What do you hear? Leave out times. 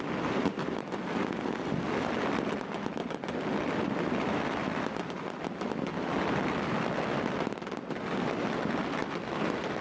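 Dense, continuous barrage of fireworks and firecrackers: countless bangs and crackling pops overlapping with no break.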